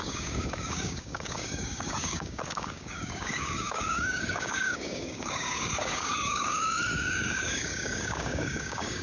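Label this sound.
RC car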